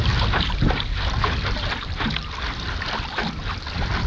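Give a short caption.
Water splashing and bubbling in the wake of a stand-up paddleboard as it moves over calm sea, with gusts of wind buffeting the microphone.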